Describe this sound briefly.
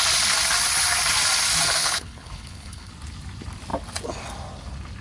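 A rack of beef ribs sizzling loudly as it fries in hot oil in a wide pan.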